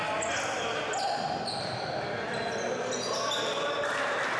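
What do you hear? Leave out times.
Basketball dribbling on a hardwood gym floor, with short high sneaker squeaks and players' shouts, all echoing in a large hall.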